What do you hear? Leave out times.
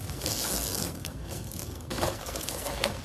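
Foil heart balloon crinkling and rustling as it is handled and its ribbon is tied, louder in a couple of stretches.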